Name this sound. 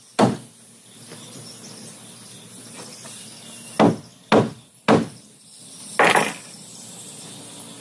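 hammer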